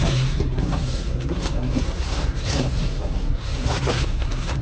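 A vehicle engine idling steadily, with a few light knocks and clicks on top.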